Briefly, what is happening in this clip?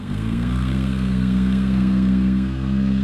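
A rally car's engine held at high revs.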